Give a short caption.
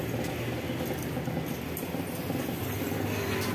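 A few faint light clicks of aluminium door profiles and brackets being handled, over a steady low background rumble.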